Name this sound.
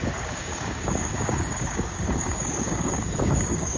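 subway train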